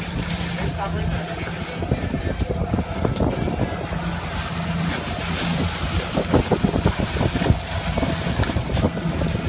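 A fishing boat's engine running with a steady low drone, with wind on the microphone. Irregular knocks and clatter run through most of it, starting about one and a half seconds in.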